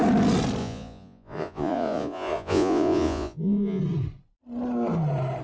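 Tiger roaring: one loud, rough roar, then a quick run of shorter roars, then two lower calls that each fall in pitch.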